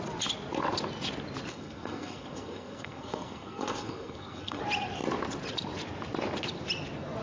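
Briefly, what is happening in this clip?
Tennis rally on a hard court.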